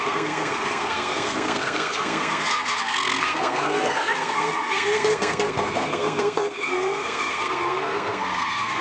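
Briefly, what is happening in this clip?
Cars doing donuts and drifting, engines held at high revs with the pitch wavering as the throttle is worked, over continuous tyre squeal as the rear wheels spin on the asphalt.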